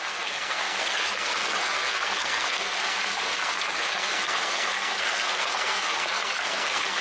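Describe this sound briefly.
Water spilling over a small stone weir into a rocky stream.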